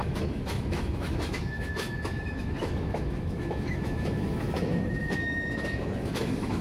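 Covered hopper cars of a long freight train rolling past at close range: a steady rumble with wheels clicking over the rail joints. A thin, high wheel squeal holds from about one and a half seconds in until about six seconds in.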